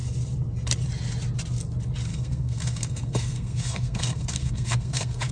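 Tarot cards being shuffled and handled: quick, irregular soft clicks and rustles, over the steady low hum of the car's running engine.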